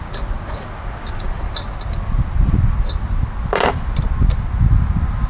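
Small metal hardware being handled on a wooden board: scattered light clicks and clinks, with one sharper knock about three and a half seconds in, over a low rumble in the middle.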